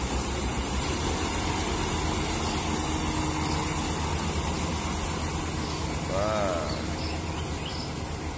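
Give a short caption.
FMWorld rice combine harvester running steadily, its engine and threshing machinery going together as a loud, even mechanical drone.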